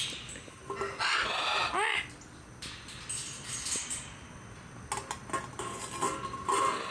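Corellas calling at close range: two louder, bending calls a second or two in, then a run of shorter, quieter notes in the second half.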